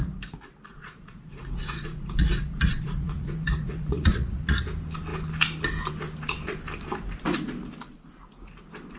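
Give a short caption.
Close-miked eating: a metal fork and spoon scraping and clinking on a ceramic plate of chicken curry and rice, with wet chewing and mouth sounds between mouthfuls.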